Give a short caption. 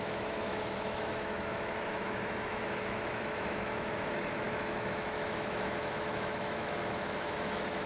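Automatic car washing machine running: a steady mechanical hum over a continuous hiss.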